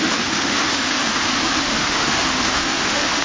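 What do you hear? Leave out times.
Battered strips deep-frying in a large wok of hot oil: a steady, dense sizzle.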